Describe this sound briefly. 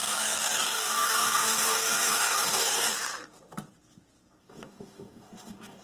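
Cordless drill/driver backing out a screw that holds an HID headlight ballast.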